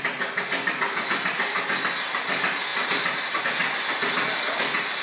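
Avery 40-80 tractor's 24.7-litre four-cylinder kerosene engine running with a quick, even beat.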